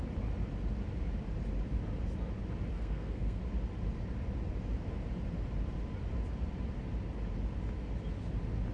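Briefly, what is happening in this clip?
Steady cabin drone of an Airbus A319 in flight: engine and airflow noise heard from inside the cabin, with a faint steady whine.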